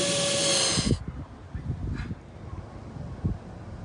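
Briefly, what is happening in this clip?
Cordless drill-driver driving a wood screw into melamine-faced chipboard: a short run, a brief stop.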